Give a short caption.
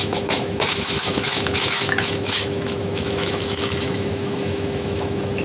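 Slime being handled and mixed by hand.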